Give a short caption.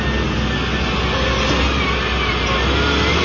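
Wheel loader's diesel engine running under load as the machine drives with a full bucket of sand.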